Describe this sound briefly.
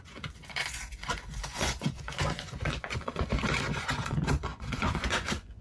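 Paper envelope being torn open by hand and its contents rustled.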